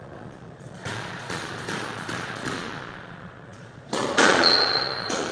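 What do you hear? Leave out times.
Squash ball knocks echoing around a squash court.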